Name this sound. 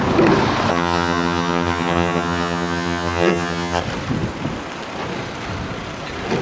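rowing oars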